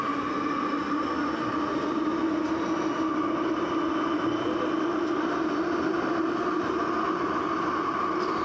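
Daejeon Metro Line 1 train running through a tunnel: steady wheel-on-rail and motor noise with a low hum that climbs slowly in pitch as the train gathers speed.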